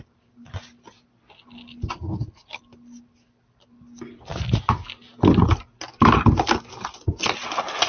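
Paper scraps rustling and crinkling as a hand sorts through a pile of cut cardstock banner pieces, with scattered light taps at first and several louder rustles in the second half.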